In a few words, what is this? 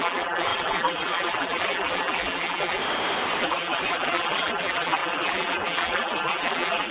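stream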